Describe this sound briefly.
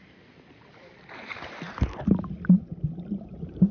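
Swimming-pool water lapping softly around a camera held at the surface.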